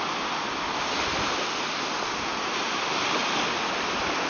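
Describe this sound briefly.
Small ocean waves breaking and washing up the shore: a steady surf noise that swells and eases slightly.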